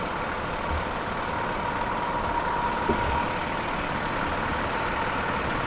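Fire engine's engine idling steadily, a low rumble under outdoor background noise.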